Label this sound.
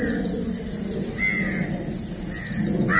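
birds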